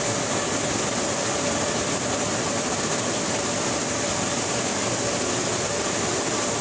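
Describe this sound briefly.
Automatic tunnel car wash running: tall spinning brushes scrubbing the sides of a minivan amid water spray, a loud, steady din with a faint hum from the machinery.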